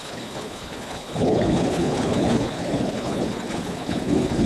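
Thunder rumbling, starting suddenly about one and a half seconds in and rolling on with a second swell near the end, over a steady hiss of rain.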